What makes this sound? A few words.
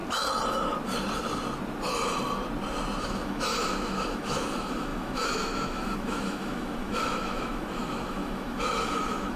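breathing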